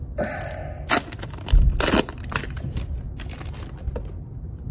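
Plastic trading-card pack wrapper being torn open and crinkled by hand, with a rapid, irregular crackle and a couple of sharper rips near the middle.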